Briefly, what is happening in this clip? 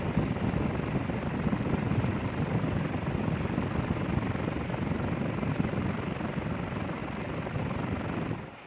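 Leslie Locke DF-361 ceiling fan heard up close.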